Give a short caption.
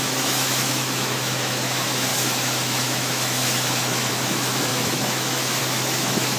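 Motorboat engine running steadily under way, a constant low hum, with wind buffeting the microphone and water rushing past the hull.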